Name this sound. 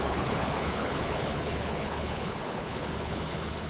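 tram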